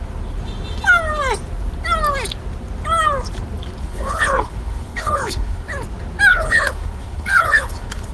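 Kitten meowing over and over, about one short meow a second, each call falling in pitch.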